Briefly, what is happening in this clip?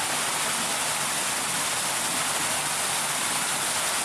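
Steady, even hiss of running water.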